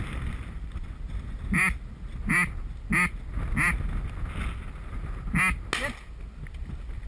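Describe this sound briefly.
Loud mallard-style quacking, most likely from a hunter's duck call close to the microphone, blown to bring passing ducks in. It comes in evenly spaced runs of four or five quacks.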